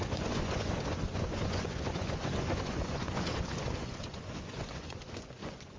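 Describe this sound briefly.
Strong wind gusts buffeting a Ferrino Pumori mountaineering tent: the flysheet flaps and snaps rapidly and irregularly over a steady rumble of wind.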